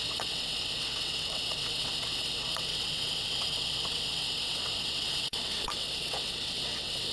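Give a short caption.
Steady high-pitched chorus of crickets, with a handful of sharp clicks or knocks scattered through it.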